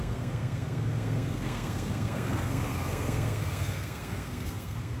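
Steady low rumble of background noise, easing a little near the end.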